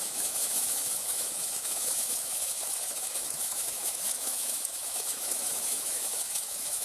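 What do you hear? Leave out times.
Many fish thrashing in a crowded fishing net, churning the water into a dense, continuous splashing that stays steady throughout.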